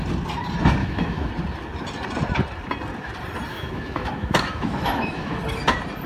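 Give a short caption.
Railway passenger coaches rolling slowly past: steel wheels rumbling steadily on the rails, broken by irregular sharp clanks and knocks from the wheels and running gear.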